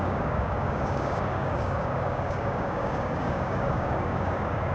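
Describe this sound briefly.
A steady low rumble of engine or traffic noise.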